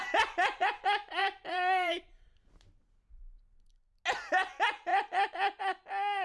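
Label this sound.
laughter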